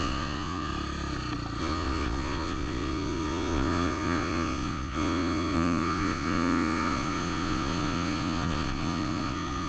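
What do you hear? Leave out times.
Husqvarna dirt bike engine running under throttle on a trail ride, heard from on the bike, its pitch rising and falling repeatedly as the throttle opens and closes.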